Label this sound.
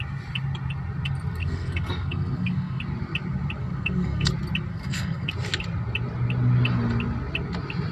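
turn signal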